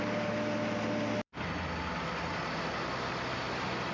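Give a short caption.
Tractor engine and silage blower running steadily under load as haylage is blown up the pipe into a tower silo.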